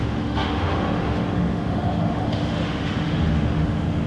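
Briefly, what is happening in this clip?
Ice rink ambience during a hockey drill: a steady low rumble and hum filling the arena.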